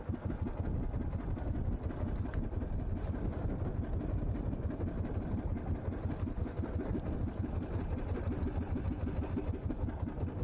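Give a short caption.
Small engine of an outrigger fishing boat running steadily and loud, with a fast even beat, the hull pushing through choppy water.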